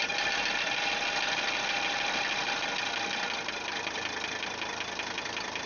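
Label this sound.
diesel engine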